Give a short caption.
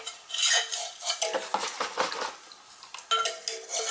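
Oil line filter canister being handled by hand over a plastic catch container: a string of irregular clinks, scrapes and knocks.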